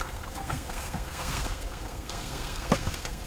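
Wind rumbling on the microphone, with rustling and a few light knocks as a man is shoved into a car seat.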